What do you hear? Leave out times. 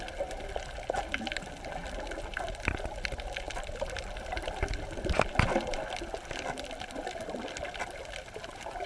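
Water bubbling and gurgling heard underwater.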